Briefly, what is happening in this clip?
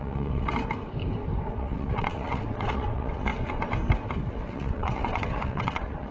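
Lectric XP electric bike ridden over rough dirt ground, its frame and parts rattling and clicking over a steady low rumble.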